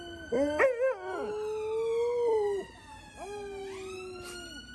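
Alaskan malamutes howling along with a wailing emergency siren. There are two long howls, the first opening with a wavering yodel, while the siren's steady high tone sinks slowly in pitch behind them.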